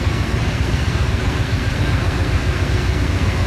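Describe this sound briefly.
Amtrak passenger train rolling past at trackside, a steady low rumble of wheels and cars on the rails.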